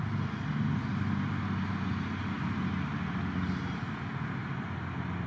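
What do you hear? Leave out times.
Road traffic with a motor vehicle's engine running steadily, a low hum over a noisy rumble.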